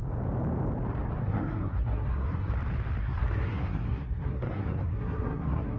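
Strong wind buffeting the action camera's microphone in paraglider flight: a loud, steady rushing roar that swells about a third of half a second in.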